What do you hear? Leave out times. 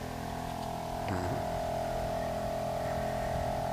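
Outboard motor of a Zodiac inflatable dinghy running at a steady speed: an even, unchanging drone with one strong tone, quite noisy.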